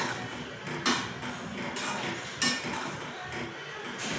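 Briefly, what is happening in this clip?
Metal slotted spatula stirring wet moringa leaves and cooked dal in an aluminium pan, scraping and clinking against the pan's sides and bottom in irregular strokes.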